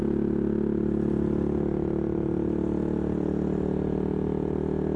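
Bajaj Pulsar 200 single-cylinder motorcycle engines cruising side by side at a steady engine speed, without revving. The loudest is a modified bike running a custom SC Project-style full-system exhaust. Wind and road noise run underneath.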